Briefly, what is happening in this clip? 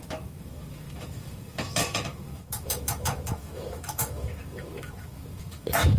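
Small metal clicks and taps of spacers and screws being handled and tightened into the steel floor panel of an amplifier case.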